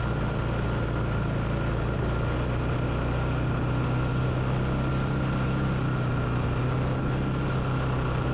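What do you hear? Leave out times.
Four-wheeler (ATV) engine running at an even speed while riding, a steady low drone with a thin whine above it and no revving up or down.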